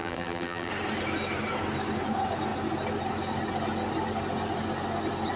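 Tractor-driven wheat thresher running steadily: a continuous mechanical drone with a steady low engine hum underneath.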